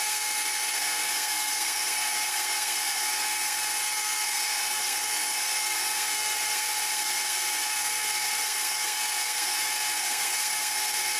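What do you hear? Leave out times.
Old film projector running: a steady mechanical whir with a constant high-pitched tone in it.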